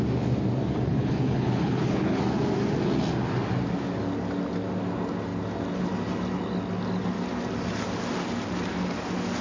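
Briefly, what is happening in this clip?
High-performance powerboats running past at speed one after another, engines over the rush of water off their hulls. A Shockwave passes first.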